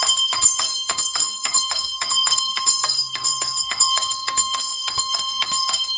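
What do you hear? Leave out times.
Early-19th-century English clockwork burglar alarm by John Linwood going off: its spring-driven movement shakes a brass bell so that it is struck rapidly and without pause, a steady, loud ringing. The door it is tied to has been opened, pulling the string that releases the clockwork.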